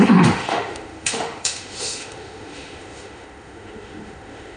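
Brief clattering and rustling from archery gear and clothing being handled close by. The loudest knock comes about a third of a second in, followed by a couple of lighter clicks and rustles, then quiet room tone in a small hall.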